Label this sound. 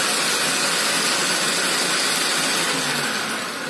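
food processor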